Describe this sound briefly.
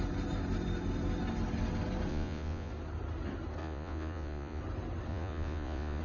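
Petrol snowblower engine running steadily close by as it clears snow.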